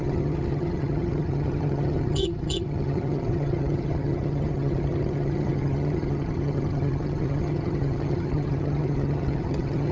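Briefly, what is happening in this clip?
Suzuki GSX-R600's inline-four engine idling steadily.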